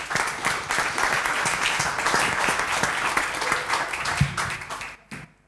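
Audience applauding for about five seconds, then stopping, with a last clap near the end. A single dull thump sounds about four seconds in.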